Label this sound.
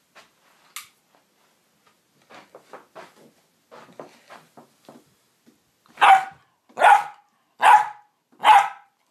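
dog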